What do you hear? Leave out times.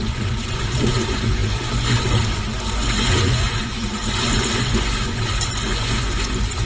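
Water rushing along the hull of a J-35 sailboat moving under sail, over a steady low rumble.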